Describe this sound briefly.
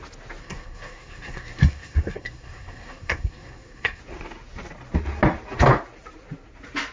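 Wooden dining chairs being handled and set down on a tile floor: irregular knocks and bumps of wooden legs and frames, spread unevenly with short quiet gaps between them.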